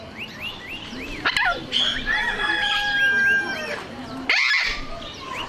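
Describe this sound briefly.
Birds chirping and whistling: quick, repeated rising chirps, a few held whistles and louder squawks.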